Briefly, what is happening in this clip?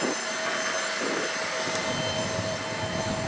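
Airbus A330-300's Rolls-Royce Trent 700 turbofans on final approach to land.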